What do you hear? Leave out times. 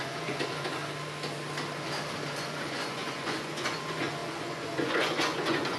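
Hitachi hydraulic crawler excavator's diesel engine running steadily under working load.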